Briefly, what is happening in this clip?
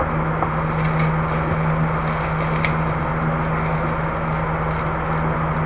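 Bubble wrap rustling and crinkling as it is unwrapped from a spark (ignition) tester, with a few small crackly clicks, over a steady low hum.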